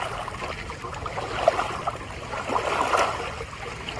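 Lake waves lapping and splashing against shoreline boulders, coming in irregular surges, with a sharp splash a little before the middle.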